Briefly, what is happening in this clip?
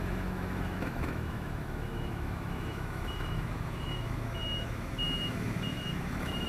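Small scooter engine running under the rider, its pitch rising and falling repeatedly as it speeds up and slows in traffic.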